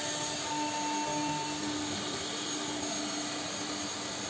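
Machinery of a single-head CNC router running steadily: a continuous whirring hiss with a steady hum underneath.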